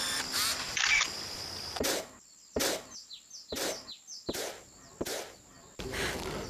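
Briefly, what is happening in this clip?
Countryside ambience of insects and birds, a steady high insect drone with repeated short falling chirps.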